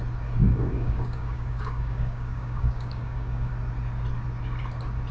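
A few scattered, faint computer mouse clicks over a steady low electrical hum.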